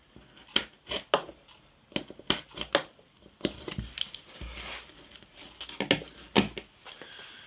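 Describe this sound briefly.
Craft knife blade cutting through a thin piece of wood veneer, in irregular small clicks and scratchy strokes as the blade is pressed and drawn through the wood.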